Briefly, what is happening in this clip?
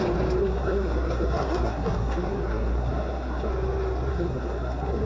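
Kubota M6040SU tractor's diesel engine running steadily under load while the tractor works a field pulling a disc plough.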